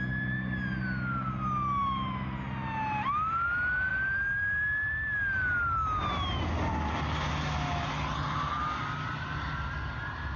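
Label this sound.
siren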